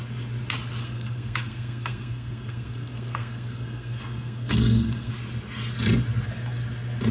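A cat's paw tapping and bumping against a TV screen: a scatter of light clicks, then three heavier thumps in the second half, over a steady low hum.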